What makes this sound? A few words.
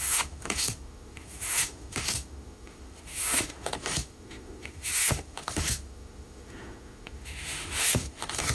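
trading cards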